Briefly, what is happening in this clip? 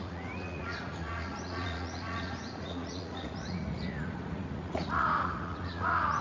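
Outdoor bird sounds: small birds chirping high and quick throughout.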